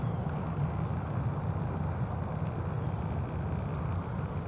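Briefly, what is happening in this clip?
Steady high-pitched chorus of insects in the pond-side vegetation, holding a constant level with slight shifts, over a low steady rumble.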